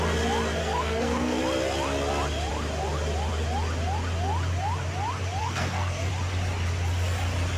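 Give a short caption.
Truck and car engines running in slow traffic, with horn toots.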